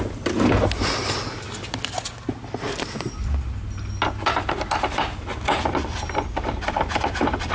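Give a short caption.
Hand ratchet with a socket and extension tightening the seat bracket bolts.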